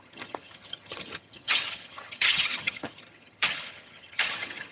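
Footsteps crunching on loose stony ground, about four steps under a second apart.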